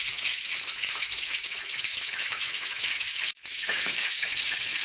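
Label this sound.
frying food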